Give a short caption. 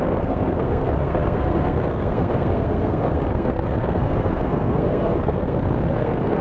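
Honda Hornet 600 inline-four engine running at steady road speed, heard from the rider's seat under heavy wind rush on the microphone.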